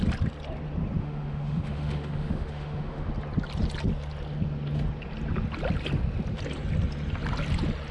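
Water lapping and splashing against a Sun Dolphin plastic kayak hull as it moves across the lake, in many small irregular slaps, with wind on the microphone. A steady low hum runs underneath.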